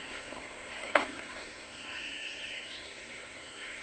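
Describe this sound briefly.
Riverside ambience of insects and birds calling steadily.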